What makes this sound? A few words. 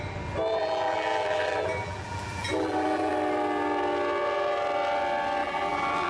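train horn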